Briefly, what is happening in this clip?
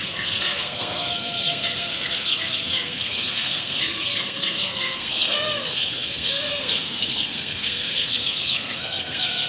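Steady, high-pitched insect chorus, with scattered bird calls and whistles over it, some gliding up or down.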